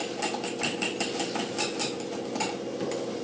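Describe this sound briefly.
Spatula stirring thick chocolate cake batter in a glass mixing bowl: irregular light clicks and scrapes of the spatula against the glass, over a steady low hum.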